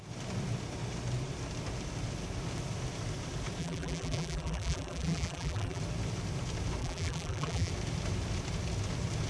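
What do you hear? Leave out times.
Heavy rain on a car's roof and windscreen over the low rumble of the moving car, heard inside the cabin.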